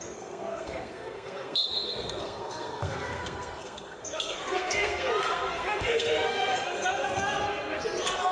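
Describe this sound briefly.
A basketball bouncing on a hardwood gym floor amid players' and bench voices calling and shouting.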